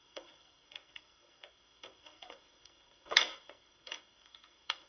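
Irregular light plastic clicks and taps as an RC truck's body shell is handled and fitted on the chassis, with one louder knock about three and a half seconds in.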